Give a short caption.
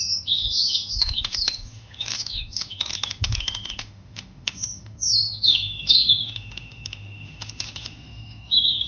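Small birds chirping in repeated bursts of short high calls, over the crinkle and click of plastic and foil candy wrappers being handled.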